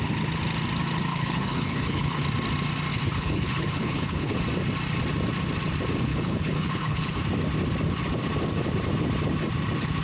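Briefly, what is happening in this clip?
Engine of a road vehicle running steadily as it drives along, heard from on board with a constant low drone and road noise, and a faint higher whine for much of the ride.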